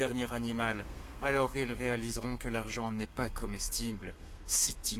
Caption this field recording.
Recording of the RER trains driving on the bridge just above. Just after, I read the very stupid things written on the walls, as a completely wacky poem.